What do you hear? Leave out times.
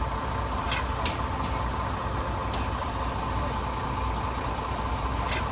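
Diesel engines of heavy construction machinery idling steadily: a low rumble with a steady whine on top, broken by a few light clicks.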